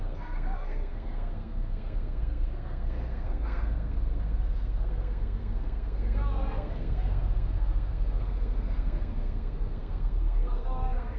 桃園客運總站, Taoyuan City - In the passenger station hall
In the passenger station hall, At the passenger terminal
Binaural recordings, Sony PCM D100+ Soundman OKM II